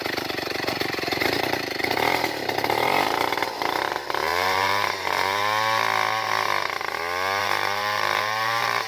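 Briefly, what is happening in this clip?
Stihl 070 two-stroke chainsaw at full throttle, ripping a log lengthwise into planks.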